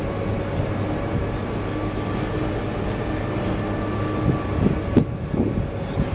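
Three-cylinder class 44 steam locomotive heard from some way off: a steady hiss with a held tone. About two-thirds of the way in, the exhaust beats of the locomotive pulling away begin as short, regular puffs that grow stronger.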